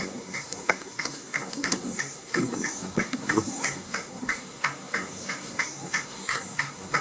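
Abarth 500 hazard warning light flasher ticking steadily, about three to four faint ticks a second, with a few soft knocks around the middle.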